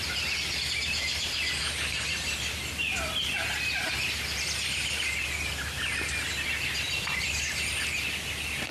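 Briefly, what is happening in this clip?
A flock of wild turkeys calling almost without a break, a crowd of short overlapping calls with toms gobbling.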